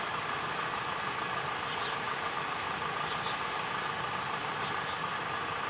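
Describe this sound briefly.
Steady mechanical hum holding several constant tones.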